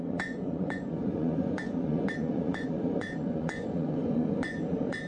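Blacksmith's hand hammer striking a half-inch square steel bar on the anvil, drawing out a taper. There are nine blows at roughly two a second with one short pause, and each blow gives a brief metallic ring.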